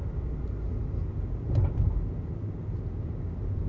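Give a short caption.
In-cabin driving noise of a Volkswagen Vento TSI on a city street: a steady low rumble of engine and tyres.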